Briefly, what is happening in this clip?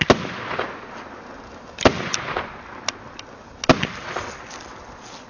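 Joker Fireworks JFC19 "Wow!" fireworks battery firing shot after shot.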